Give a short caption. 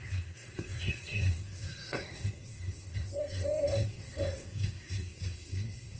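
Birds chirping.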